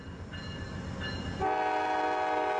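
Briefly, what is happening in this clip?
Amtrak GE Genesis diesel locomotive's air horn blowing a chord in the long-long-short-long pattern of the grade-crossing signal as the train approaches and passes a crossing.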